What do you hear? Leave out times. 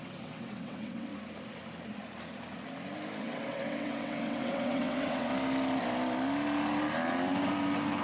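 JPmarine 530 inflatable boat's engine speeding up.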